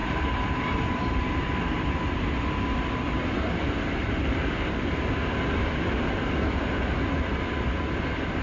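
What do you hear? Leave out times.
Hankyu 5300 series electric train running steadily at speed, heard from inside the passenger car: a continuous rumble of wheels and running gear with a steady high whine of constant pitch.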